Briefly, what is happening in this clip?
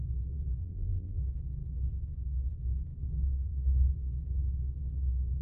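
Steady low rumble of an Alfa Pendular Class 4000 tilting electric train running on the line, heard from inside the passenger carriage, with faint clicks and rattles over it.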